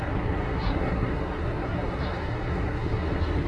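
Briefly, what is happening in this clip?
Jet engines of a Boeing 787-10 airliner on final approach and landing, a steady broad rumble and hiss.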